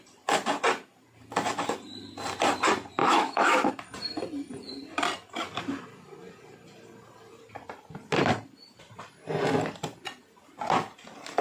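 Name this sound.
knife chopping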